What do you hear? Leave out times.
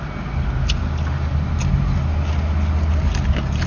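Steady low rumble of an idling car heard inside the cabin, with scattered small wet clicks of someone eating and licking their fingers.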